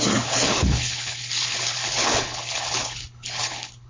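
Packaging crinkling and rustling while balls of yarn are handled, with a dull thump about a second in.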